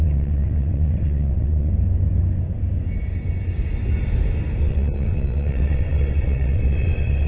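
Freight train cars rolling past: a loud, steady rumble of steel wheels on the rails. About three seconds in, thin, steady high squealing tones join the rumble.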